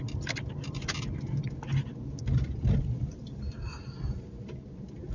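Low, steady engine and road rumble heard from inside a car cabin, with scattered light clicks and knocks.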